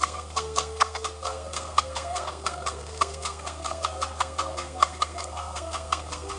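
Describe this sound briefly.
Kitchen knife chopping celery and spring onion on a plastic cutting board.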